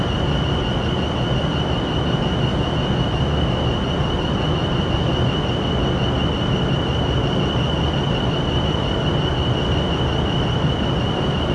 Humming vents captured outside on a cool, grey winter day. Some wind but not much in this nook. Recorded using Tascam DR-08 recorder.
ON, Canada, 28 December 2016